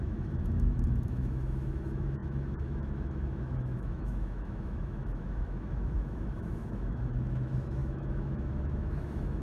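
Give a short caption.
A car being driven at a steady cruise: a continuous low rumble of engine and tyres on the road.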